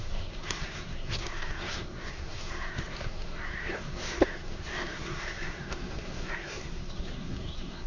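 Crow cawing over and over, about two short harsh calls a second, from about half a second in until near the end, with a few sharp clicks underneath.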